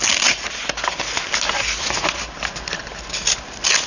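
Sheets of white paper being handled on a table: short dry rustles and slides of the paper, a few in the first half-second and a louder rustle near the end, with small clicks and touches in between.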